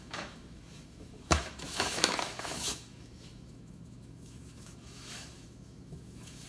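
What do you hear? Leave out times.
Hands working pizza dough on a floured wooden tabletop.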